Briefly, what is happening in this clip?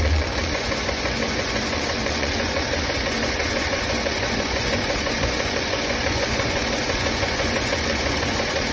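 Car engine idling steadily with a newly fitted poly-V serpentine drive belt running on its pulleys.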